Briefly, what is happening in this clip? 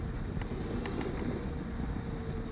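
Wind noise buffeting the microphone over the rumble of a Dualtron Thunder electric scooter's tyres rolling on rough asphalt at riding speed.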